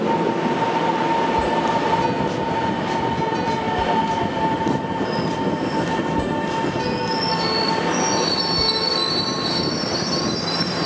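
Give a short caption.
Taiwan Railways EMU700 electric multiple unit rolling into a station platform and braking.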